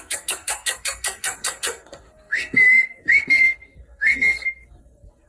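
A quick run of about fifteen short clicking squeaks over two seconds, then three short whistles, each rising then holding steady, the kind used to call a puppy.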